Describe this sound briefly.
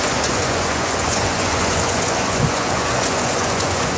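Steady rain falling on shrubs and grass, with scattered drops ticking close by.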